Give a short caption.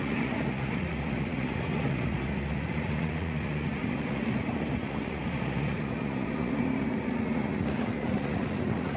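Scania DC09 9.0-litre five-cylinder diesel engine of a Scania N230UB bus running under load, with a ZF Ecomat automatic gearbox. The engine note rises and falls several times as the bus moves along and changes gear.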